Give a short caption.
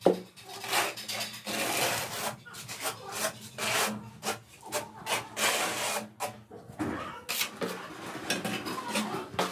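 Trowel scraping tile adhesive across the back of a large-format ceramic tile, in repeated rasping strokes.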